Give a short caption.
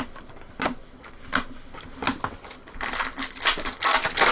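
A freshly opened foil card pack and its chrome trading cards being handled.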